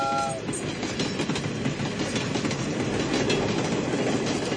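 Steam locomotive whistle sounding a chord of several notes that cuts off about half a second in, then the train running with a steady rumble and rapid irregular clicking of wheels on the rails.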